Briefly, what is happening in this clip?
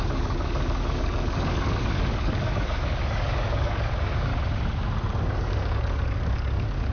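Ford 3000's 2.9-litre three-cylinder diesel engine running steadily, heard close up from the tractor as it pulls a mounted plough.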